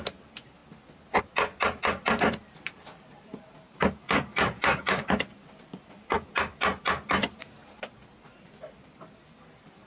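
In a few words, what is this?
carving gouge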